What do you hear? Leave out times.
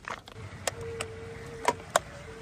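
Crinkling of a foil food pouch being opened and handled over stainless-steel camping cups and a pot, with light metal clinks.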